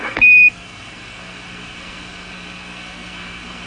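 A click and a short high beep, the Quindar tone that NASA's air-to-ground loop sends when the ground releases its transmit key, marking the end of a transmission. It is followed by a steady faint radio-link hiss with a low hum.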